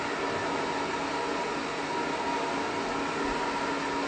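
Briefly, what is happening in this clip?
Hand-held hair dryer running steadily close by, blow-drying wet hair.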